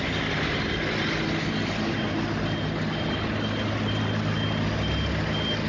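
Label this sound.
warning beeper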